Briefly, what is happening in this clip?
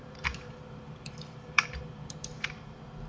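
Irregular clicks and taps of a computer keyboard and mouse, with a steady low hum underneath.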